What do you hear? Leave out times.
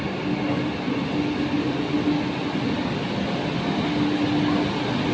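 WAG-9HC electric locomotive drawing an express passenger train slowly along a station platform, with a steady hum and rolling rail noise.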